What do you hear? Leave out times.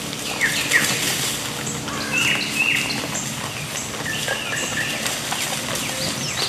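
Herd of wild hogs feeding and rooting through dry leaf litter, with scattered small clicks and crunches, while birds chirp repeatedly in the woods.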